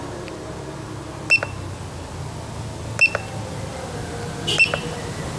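Handheld car battery tester beeping as its buttons are pressed during setup for a battery test: three short clicks, each with a high beep, about one and a half seconds apart.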